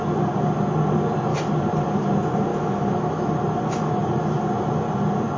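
Steady low mechanical hum with a few faint clicks about two seconds apart.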